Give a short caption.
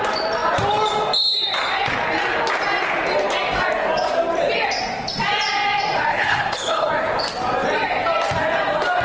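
Basketball dribbled on a hardwood gym floor during play, echoing in the hall, among spectators' and players' voices.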